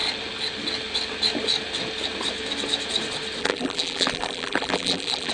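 Irregular small clicks and taps of a metal tool and hands handling a military shaped charge, over a steady hiss with a faint hum.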